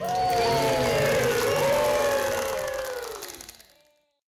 cheering sound
using Voice Recorder on Samsung Galaxy Note 9 record my own voice.
then mix them using Audacity.
cheer, cheering, clap, clapping, glad, positive, reaction, win